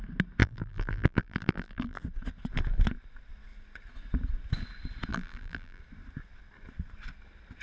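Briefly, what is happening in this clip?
Steady hum of a large indoor ice rink with faint distant skating and stick clicks.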